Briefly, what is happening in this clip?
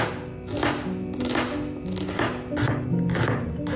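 Kitchen knife slicing an onion on a plastic cutting board.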